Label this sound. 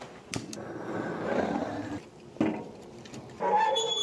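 charcoal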